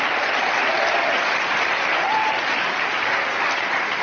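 Studio audience applauding, a dense steady clatter of many hands with a couple of short whoops, slowly easing off toward the end.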